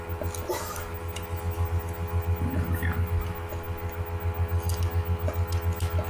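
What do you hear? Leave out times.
Steady low electrical hum with scattered light clicks and knocks of a Walther .22 pistol's steel slide, frame and recoil spring being handled, as the spring that has just sprung off is worked back into place.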